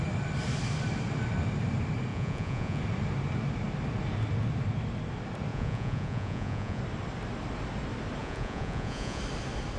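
Moscow metro train running, a steady low rumble with two short hisses, one about half a second in and one near the end.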